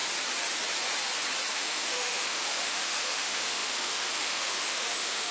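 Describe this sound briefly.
Waterfall plunging into a pool in a narrow rock gorge: a steady rush of falling water.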